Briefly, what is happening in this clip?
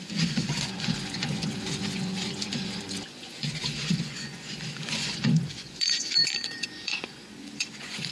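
Irregular metallic clinks, taps and scrapes of hands and parts at the timing end of a Renault 1.5 dCi diesel engine as the coolant pump is worked loose and taken out.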